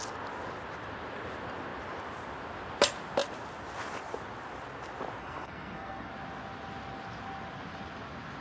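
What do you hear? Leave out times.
Steady wind noise.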